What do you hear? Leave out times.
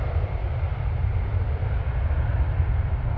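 Jet engines of an Airbus A320-family airliner at take-off power as it lifts off and climbs away.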